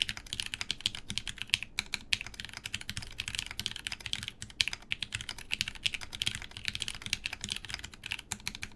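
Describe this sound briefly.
Continuous typing on a TGR x Linworks Dolice mechanical keyboard with an aluminium full plate, GMK doubleshot ABS keycaps and lubed Hirose-made Cherry MX Orange switches. A dense stream of keystroke clacks, broken now and then by brief pauses.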